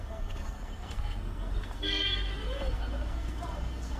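A short, high horn-like toot about two seconds in, lasting about half a second, over a steady low rumble.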